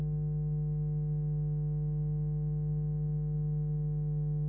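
Steady electrical hum: a low, unchanging buzz tone with a ladder of overtones, with no voices or other sound over it.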